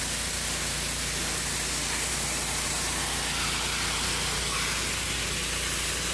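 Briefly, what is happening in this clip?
A-iPower APW 3500 PRO petrol pressure washer running, its 223 cc engine running steadily while the wide-spray nozzle hisses water at high pressure against a motorbike.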